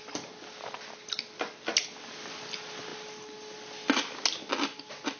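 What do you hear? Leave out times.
A man chewing a bite of tonkatsu topped with kkakdugi (cubed radish kimchi).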